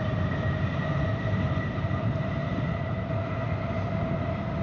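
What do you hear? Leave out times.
Trains crossing a steel truss railway bridge: a continuous rumble of wheels on the bridge.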